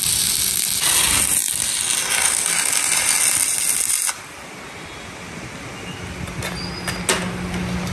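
Electric arc welding on a truck axle shaft and flange: a loud steady hiss of the arc that stops about four and a half seconds in. After it a low steady hum rises, with a single sharp click near the end.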